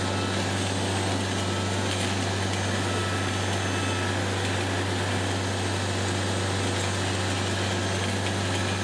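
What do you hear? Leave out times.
Skid-steer loader engine running steadily under load, powering a hydraulic helical-pile drive head that is screwing a steel helical pile into the ground.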